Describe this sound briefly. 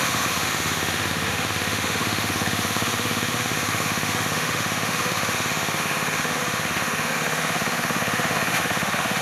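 Two-wheel walking tractor's single-cylinder diesel engine running steadily under load as it churns through a flooded paddy field, with an even, unchanging beat.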